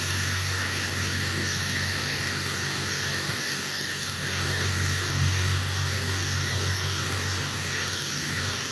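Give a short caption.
Cordless rotary sander-polisher with a round sanding pad running steadily, the pad grinding across a wet countertop as a scratch is sanded out.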